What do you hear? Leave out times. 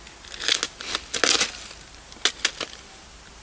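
Plastic bag of black wood-chip mulch crinkling and crackling as it is handled and opened, with many sharp clicks and rustles.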